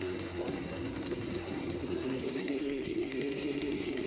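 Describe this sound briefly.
Maruyama BIGM AC265STD brush cutter's 26 cc engine running steadily.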